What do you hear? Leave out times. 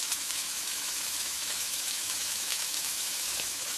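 A thick slab of hanwoo striploin steak searing in a hot frying pan.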